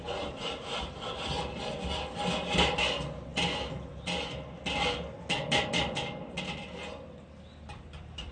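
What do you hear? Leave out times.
Wire grill brush scrubbing the steel cooking grate of a Weber charcoal kettle grill: a run of quick back-and-forth scraping strokes with a metallic ring from the grate.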